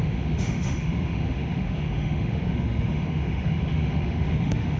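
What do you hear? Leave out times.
Steady low rumble of a twin-engine jet airliner's engines at idle as it taxis in toward the gate.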